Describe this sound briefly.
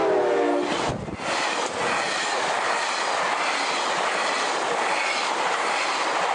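GO Transit commuter train's horn blowing as the train comes through the crossing at speed.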